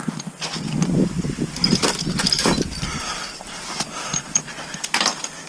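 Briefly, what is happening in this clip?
Metal climbing hardware clinking and jangling, carabiners and a quickdraw, as the rope is handled and clipped, with several sharp metallic clicks spread through.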